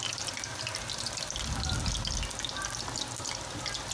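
Mushroom-and-cabbage dough balls deep-frying in hot oil in a steel kadai: a steady crackle of many small pops and sizzles as they fry until crisp.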